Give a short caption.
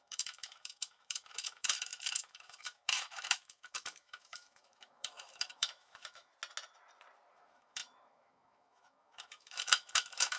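Irregular clinks, clicks and light clanks of steel parts and tools being handled on a belt grinder's frame.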